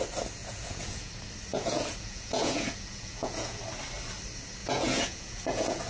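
Long metal spoon scraping thick syrup out of a steel bowl, with about five sharp clinks of spoon on metal and softer scraping between them.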